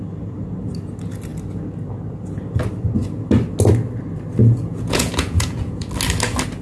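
Handling noises on a workbench: a few light clicks and knocks as the small amplifier board and its wires are moved and set down, then two brief bursts of rustling near the end.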